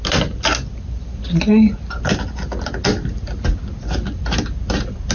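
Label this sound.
screwdriver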